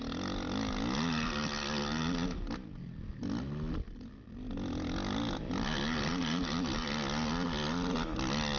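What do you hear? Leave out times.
Dirt bike engine revving up and down as it is ridden hard over rough off-road ground, with clatter and knocks from the bike over the terrain.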